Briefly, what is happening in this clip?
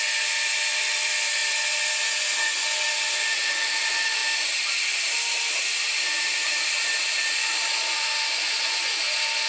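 CNC router spindle running and its bit cutting into wood: a steady high hiss with whining tones that come and go as the cut goes on.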